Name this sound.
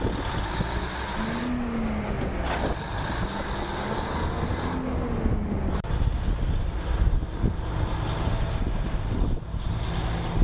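truck engine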